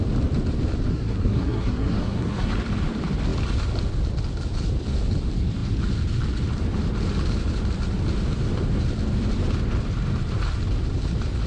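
Wind buffeting the microphone of a camera carried by a skier moving downhill, a steady rumble with the hiss of skis running over packed snow.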